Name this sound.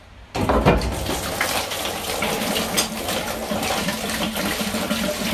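draining coolant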